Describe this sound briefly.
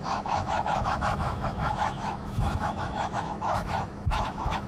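Ballpoint pen scribbling hard back and forth across a paper diary page on a wooden desk.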